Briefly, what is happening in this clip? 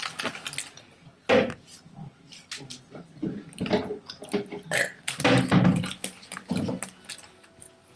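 A plastic bag rustles and crinkles amid crunchy eating noises from dry noodles, with scattered clicks.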